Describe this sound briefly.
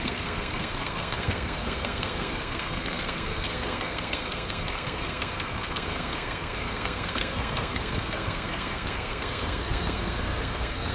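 Hacker A60-16L brushless electric motor on an 8S battery spinning a homemade six-blade carbon-fibre propeller at steady speed, with a steady high whine. A 6-32 bolt through one blade throws the prop out of balance, so the rig is shaking hard on its mount.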